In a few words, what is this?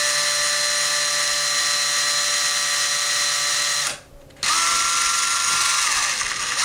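drill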